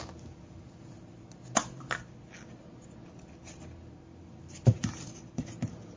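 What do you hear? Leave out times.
Small plastic toys handled close up: scattered clicks, taps and rustles from a plastic surprise egg and a minifigure being handled.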